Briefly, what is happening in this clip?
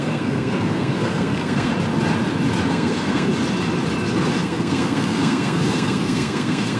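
Double-stack intermodal freight train well cars rolling past: a steady rumble of steel wheels on rail.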